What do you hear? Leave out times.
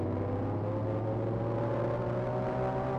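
Big motorcycles running together in a group ride, heard from on board one of them.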